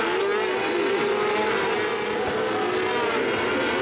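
Several micro sprint cars' 600cc motorcycle engines racing together, their revs rising and falling in many overlapping pitches as they power through the turns and pass close by.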